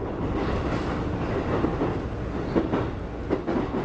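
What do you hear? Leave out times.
Cabin running sound of a Keikyu New 1000 series train with a Toyo IGBT-VVVF inverter.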